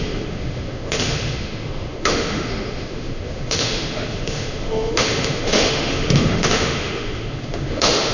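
Badminton rally: rackets striking a shuttlecock back and forth, about eight sharp hits roughly a second and a half apart, each ringing briefly in the sports hall's echo.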